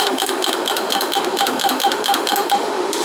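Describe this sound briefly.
Metal engine parts, a steel gudgeon pin and a piston, clinking and tapping against each other and a metal workbench as they are handled.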